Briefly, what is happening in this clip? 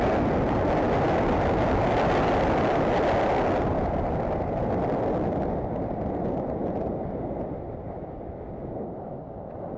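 Wind rushing over the microphone of an action camera riding on a radio-controlled model glider in gliding flight.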